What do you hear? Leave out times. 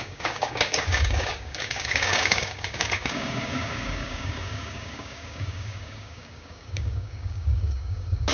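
Rice vermicelli boiling in a pot of water and stirred with chopsticks.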